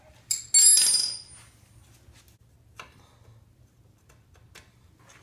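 Metal hand tools and parts clinking while a dirt bike's shift lever is unbolted: a sharp metallic clatter about half a second in that rings briefly, then a few light clicks.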